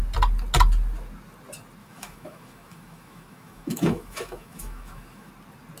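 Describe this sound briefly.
Typing on a computer keyboard.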